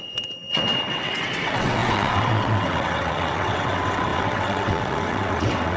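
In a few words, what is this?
fire engine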